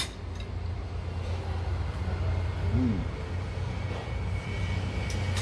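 Steady low background rumble. A brief hum of a voice comes at the start and a faint murmur about two and a half seconds in.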